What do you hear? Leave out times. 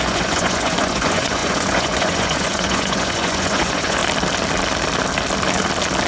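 Chicken adobo sauce boiling steadily around chicken pieces in a stainless steel pan, an even, fine bubbling.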